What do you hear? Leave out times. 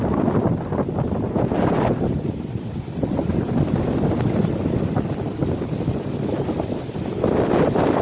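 Strong, gusty wind rushing and buffeting the microphone, with wind-driven waves washing on choppy water.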